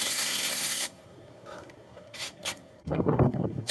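Welder tack-welding a steel patch onto a chassis rail. The arc gives a crackling hiss for about the first second, then a few short bursts, then a louder, deeper burst about three seconds in.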